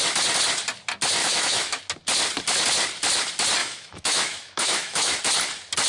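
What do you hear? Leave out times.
Windham Weaponry carbon fiber AR-15 rifle fired semi-automatically in rapid strings of shots. A long string comes first.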